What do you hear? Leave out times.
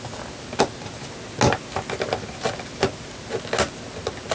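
Scattered clicks, taps and short scrapes of hands handling a B&W Nautilus-type tweeter pod and the wooden speaker cabinet while the tweeter is refitted.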